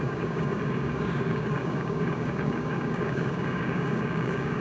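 Steady static from HF ham radio receivers, an Icom IC-7300 on the 80 m band and a Flex-6600M on 40 and 20 m, all filled with the same noise, which the owner suspects is power-line noise.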